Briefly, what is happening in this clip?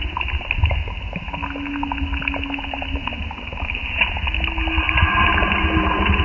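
Dried-bean stew faintly bubbling in a clay pot over a wood campfire, with many small pops and crackles.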